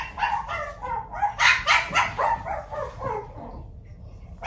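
A dog barking and yipping repeatedly in quick short calls, several a second, loudest about two seconds in, dying away about three and a half seconds in and starting again near the end.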